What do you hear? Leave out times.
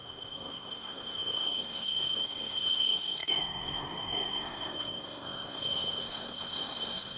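Cicadas in the rainforest canopy giving a steady, high-pitched, alarm-like whine of several layered tones, some cutting out and coming back.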